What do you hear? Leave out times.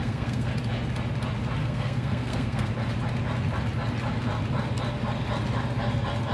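MTH O gauge Baltimore & Ohio Y6b 2-8-8-2 model steam locomotive running, its Proto-Sound 3 sound system giving a rapid, steady steam chuff over a constant motor hum and the rumble and clatter of wheels on three-rail track.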